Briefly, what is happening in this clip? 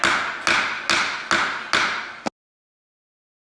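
Steel hammer striking a metal rivet setter to set rivets in a leather holster on a granite slab.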